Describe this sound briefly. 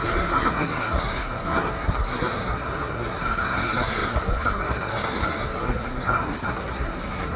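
River water flowing past, a faint steady rush.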